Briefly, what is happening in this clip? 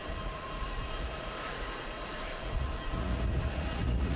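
Airbus A350-900's Rolls-Royce Trent XWB turbofans at takeoff thrust during the takeoff roll.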